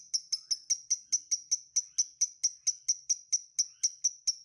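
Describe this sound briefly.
Fischer's lovebird calling.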